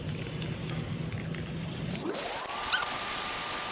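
Aerosol spray paint can hissing as gloss black is sprayed over the board. A little past halfway a thin tone rises in pitch and then holds steady, with a brief squeak about three seconds in.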